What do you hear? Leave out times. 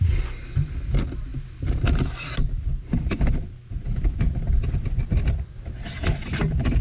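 Compact tractor engine running steadily, with irregular clanking and rattling of the hitched steel log trailer and its chains throughout.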